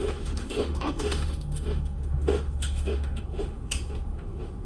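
Close-up chewing of tortilla chips with the mouth closed: soft, regular crunches about two or three a second, with a few light clicks as a glass dip bowl is handled, over a low steady hum.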